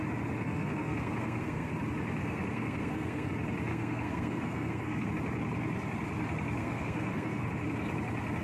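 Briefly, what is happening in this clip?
Mobile rice thresher running steadily as rice stalks are fed into it, a continuous engine drone with a fast even pulse.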